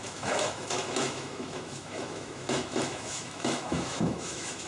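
Several light knocks, clicks and rustles, scattered unevenly, from someone moving about and handling the sides of a wooden whelping box as she reaches in among the puppies.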